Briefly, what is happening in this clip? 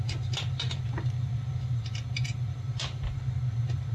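Irregular small metallic clicks and taps of a screwdriver and fasteners working on a chainsaw's housing during a muffler swap, about ten in all, over a steady low hum.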